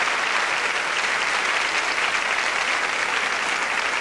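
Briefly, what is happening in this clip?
Concert audience applauding steadily.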